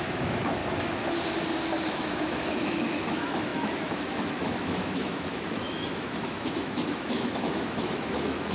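RER MI79 electric trains moving through the station: a steady low traction hum, with wheels clacking over rail joints in a run of sharp clicks in the second half and a brief high wheel squeal about five and a half seconds in.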